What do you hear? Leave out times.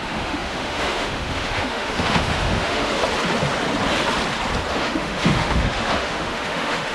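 Seawater surging and sloshing in the gaps between concrete tetrapods, a steady rushing wash, with gusts of wind buffeting the microphone.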